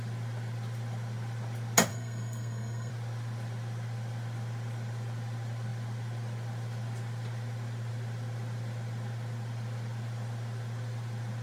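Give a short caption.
Steady low machine hum in a workshop.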